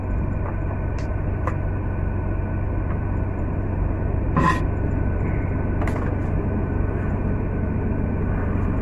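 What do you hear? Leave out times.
Steady low background hum, with a few sharp clicks and knocks of kitchenware being handled.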